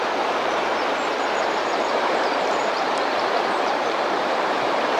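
Steady rush of a large, fast-flowing river's current.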